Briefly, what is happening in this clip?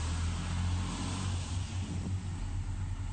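Underfloor diesel engines of an Irish Rail 22000 Class InterCity railcar running at a standstill, a steady low drone with a held hum.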